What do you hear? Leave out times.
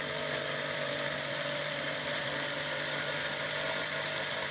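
Corded electric jigsaw running steadily as it cuts through a sheet of plywood.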